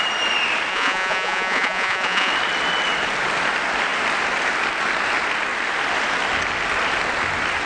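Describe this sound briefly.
Concert hall audience applauding steadily after a wind band's performance.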